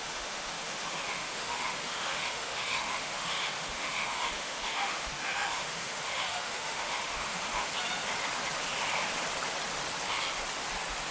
Březinovy sady, Jihlava, Česko - plameňáci v noci
zoo pozdě večer, občas se ozve nějaká šelma, ale hlavně plameňáci nemůžou usnout